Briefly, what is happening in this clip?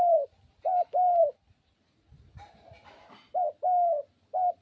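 Spotted dove cooing: low, hollow coo notes repeated in long runs, several notes in a row with only short gaps between them. The calling goes on almost without a break.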